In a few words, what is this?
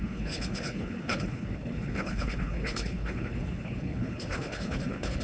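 marker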